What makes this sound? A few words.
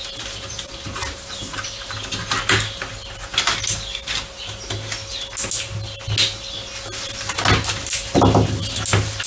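keyboard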